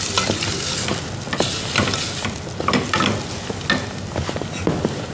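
A hand mixing and kneading yeasted flour dough in a plastic bowl: irregular rustling and scraping, with a sharp knock about four and a half seconds in. Onions frying in oil in a casserole give a steady sizzle underneath.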